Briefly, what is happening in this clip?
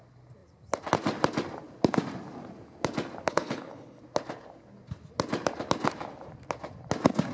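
Fireworks display.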